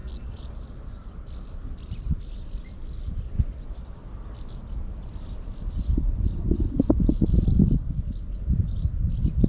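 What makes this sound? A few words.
birds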